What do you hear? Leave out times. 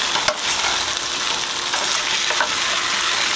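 Flour-coated beef chunks sizzling as they brown in a stainless steel skillet, stirred with a wooden spoon. The spoon knocks and scrapes against the pan a few times over a steady frying hiss.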